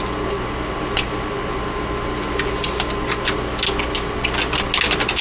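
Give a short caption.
Typing on a computer keyboard: scattered key clicks.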